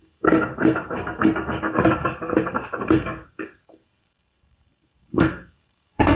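Fabric scissors snipping through lace, a quick run of cuts lasting about three seconds, followed near the end by two short knocks about a second apart.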